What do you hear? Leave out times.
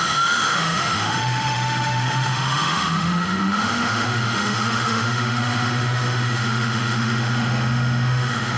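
Loud soundtrack of an art video played back through the room's speakers: a steady, machine-like droning hum with a higher whine above it.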